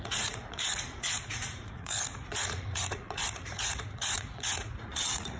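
Hand ratchet clicking in short repeated bursts, about two a second, as flywheel bolts are run in by hand before being torqued.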